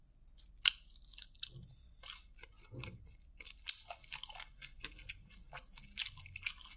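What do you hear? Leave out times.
Close-miked chewing and biting of a fried chicken lollipop, with many irregular crisp crunches and wet mouth clicks.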